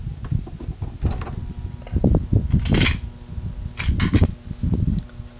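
Knocks and handling rustles as a homemade MOSFET induction heater circuit is switched on and starts drawing current. A faint steady hum comes in about one and a half seconds in while the circuit runs.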